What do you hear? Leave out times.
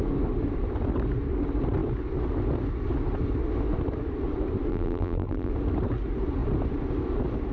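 Steady, loud wind rush over the microphone of a camera riding on a racing bicycle at speed.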